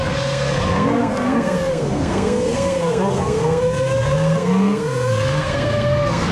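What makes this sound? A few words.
drone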